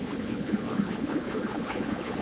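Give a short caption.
Steady low hum and hiss of room background noise, with no distinct events.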